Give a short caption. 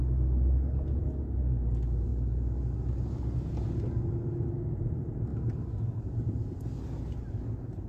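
Inside a car.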